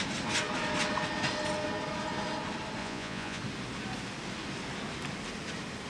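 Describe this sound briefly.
Tail end of a freight train rolling past, its steel wheels clicking over rail joints as the last hopper car goes by and the sound slowly fades.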